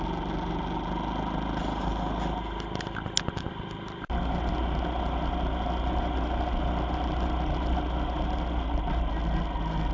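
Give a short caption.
A vehicle on the move, its engine note rising and falling with speed over a steady deep rumble.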